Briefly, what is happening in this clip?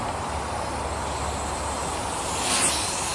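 Steady hiss of a small toy quadcopter's propellers in flight, swelling and easing a little.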